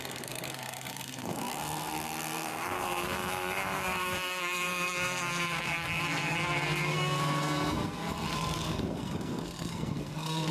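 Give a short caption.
Radio-controlled racing boat engine running at speed.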